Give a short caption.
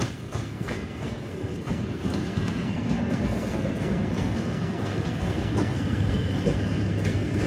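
Six-car ED9M electric multiple unit approaching and running past close by.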